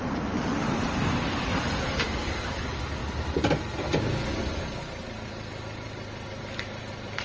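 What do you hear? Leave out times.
A car drives up and comes to a stop, its engine and tyres running steadily.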